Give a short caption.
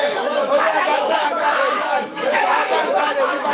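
Many voices praying aloud at once, overlapping in a continuous babble.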